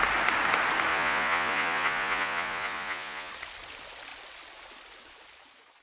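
Crowd applause, a dense patter of hand claps, fading out steadily over the last few seconds.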